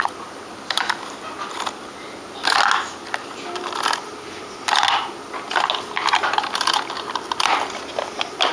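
Plastic toy figures and playset pieces being handled and moved: scattered clicks and taps, with a few short rattling, scraping bursts.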